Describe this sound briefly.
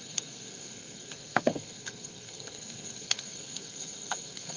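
Chopped bolete mushrooms and onions sizzling in oil in a frying pan.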